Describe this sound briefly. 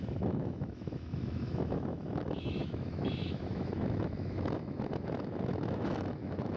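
Motorcycle engine running while riding, with wind buffeting the microphone.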